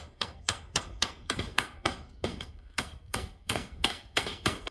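Hammer nailing stone-coated steel roof tiles in place: fast, even strikes, about four a second.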